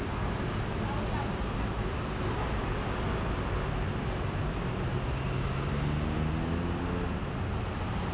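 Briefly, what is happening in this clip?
Busy city street traffic: a steady rumble of passing cars and scooters.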